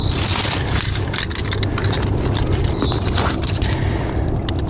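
Irregular metallic clicks, clinks and crackles from a steel muskrat trap and its wire and chain being handled among dry cattail stalks in shallow water, with two short high squeaks, one near the start and one midway.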